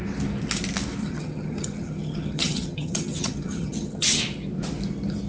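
Snow crab legs being snapped and pulled apart by hand: scattered cracks of shell and wet squishes, the loudest about four seconds in, over a steady low hum.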